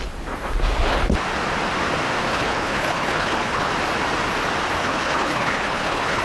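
A steady, even rushing noise that starts abruptly after a sharp click about one and a half seconds in and cuts off suddenly near the end. Before it, a low rumble.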